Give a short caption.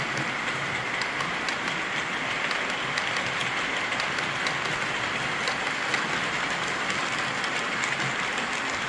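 OO gauge model trains running past on the track: a steady rolling noise from metal wheels on the rails, with a low hum and scattered small clicks at the rail joints and points.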